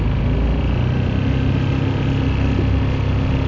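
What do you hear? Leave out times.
An engine running steadily under way, a constant low drone with a rushing noise over it.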